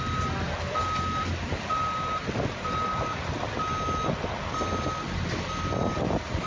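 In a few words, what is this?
backup alarm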